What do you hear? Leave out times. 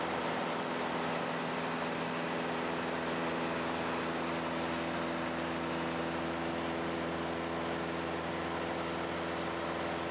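A small private plane's engine and propeller droning steadily at takeoff power, heard from inside the cabin as it takes off and climbs.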